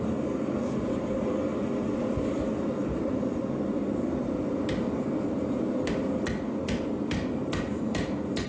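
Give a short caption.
Hand hammer striking red-hot steel on an anvil as an old ball peen hammer head is forged into a hatchet.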